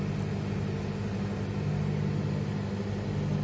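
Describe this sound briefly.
Microwave oven running: a steady, loud electrical hum.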